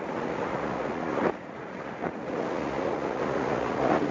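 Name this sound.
wind noise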